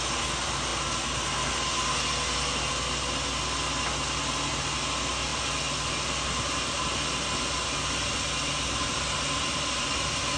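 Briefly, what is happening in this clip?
Sawmill machinery running, a steady mechanical noise with a constant hum.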